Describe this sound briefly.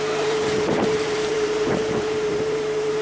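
Hallberg-Rassy 36 sailboat under way in a choppy sea: a steady rush of wind and water with a few knocks and splashes against the hull.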